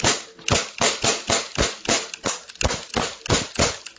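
A rapid string of pistol shots, about four sharp cracks a second, fired steadily without a pause.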